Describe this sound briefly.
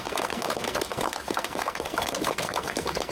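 A small group of people clapping: many quick, irregular hand claps that run on steadily.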